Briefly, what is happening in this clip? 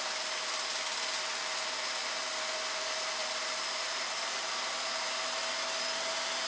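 Film projector running: a steady motor-and-fan whir with a constant hum.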